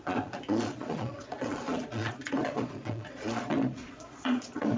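Metal ladle stirring thick khichuri in an aluminium pot, mixing in the freshly added tempering, with a series of irregular scraping, squelching strokes against the pot.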